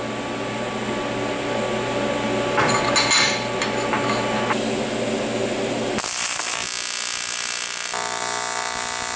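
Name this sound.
TIG welding arc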